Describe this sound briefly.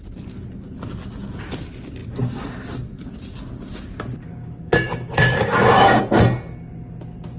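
Gloved hands shaping proofed bread dough on a wooden cutting board: rubbing and pressing, with scattered knocks and taps.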